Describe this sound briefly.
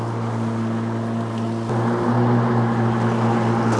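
Ryobi electric riding lawn mower running with its blades spinning.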